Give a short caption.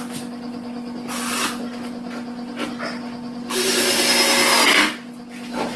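Plywood panels being handled during cabinet assembly, with a few light knocks of wood against wood over a steady background hum.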